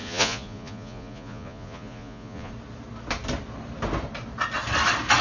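A few light knocks of cutlery being set down on a metal baking sheet, then about a second of a plastic snack bag crinkling near the end.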